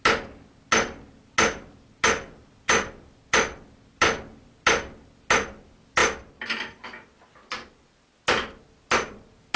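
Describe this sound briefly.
Blacksmith's hand hammer striking a red-hot forged felling axe head on the steel anvil, working it to final shape. After a few light taps.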